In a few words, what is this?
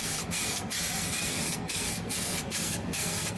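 spray can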